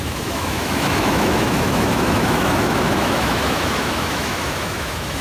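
Black Sea surf breaking and washing up a sandy beach, the rush swelling about a second in and fading again near the end.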